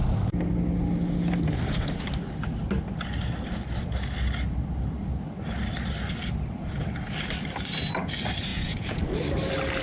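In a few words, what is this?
trolling motor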